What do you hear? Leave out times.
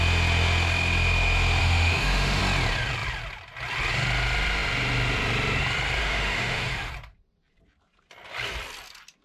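Corded jigsaw cutting a vinyl floor plank, its motor running with a steady high whine.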